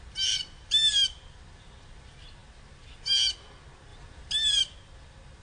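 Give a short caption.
Blue jay giving five short, harsh jay calls.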